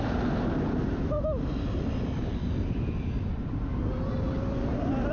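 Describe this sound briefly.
Roller coaster ride from on board: loud wind buffeting on the microphone and rumbling from the train, with riders yelling and whooping at intervals.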